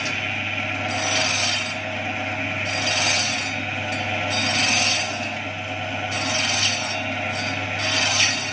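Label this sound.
meat cutting machine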